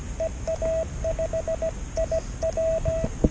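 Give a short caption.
Morse code being sent on a Yaesu FT-817ND transceiver.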